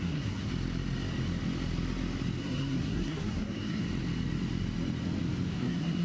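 Motorcycle running steadily at speed, its engine under a heavy, buffeting wind rush on the microphone.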